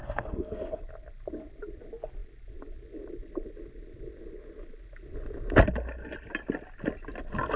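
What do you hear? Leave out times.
River water sloshing and gurgling, with irregular knocks, scrapes and splashes from movement in the water.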